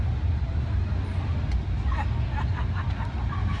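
A loud, steady low rumble with faint voices in the background.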